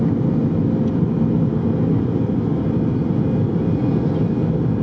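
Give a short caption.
Steady low drone inside the cabin of an Airbus A319 climbing out after takeoff: engine and airflow noise heard from a seat by the wing.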